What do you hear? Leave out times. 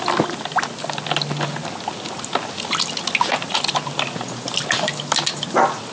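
Boston Terrier puppy in a tub of ice water, biting at ice cubes: water sloshing, and ice cubes clicking and crunching in rapid irregular knocks.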